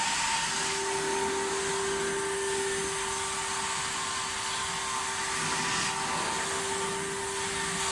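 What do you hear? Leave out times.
Carpet extraction wand sucking up rinse water from carpet: a steady hiss of suction air under a steady whine that breaks off briefly now and then.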